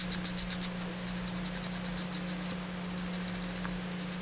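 320-grit sandpaper rubbed quickly back and forth along the knife-cut edge of a piece of leather, about seven or eight strokes a second, smoothing the edge. A steady low hum runs underneath.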